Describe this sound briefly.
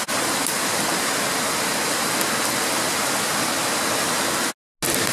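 A steady rushing hiss with scattered small snaps and clicks as twigs and shavings catch.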